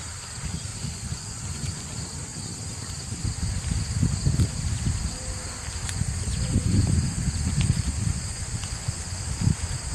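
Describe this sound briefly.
Wind buffeting the microphone in uneven gusts, over a steady high trilling of crickets or other insects.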